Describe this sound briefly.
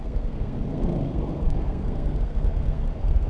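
Yamaha Tracer 9 GT's three-cylinder engine running on the road under heavy wind rumble on the microphone. Its note changes pitch a few times as the revs rise and fall.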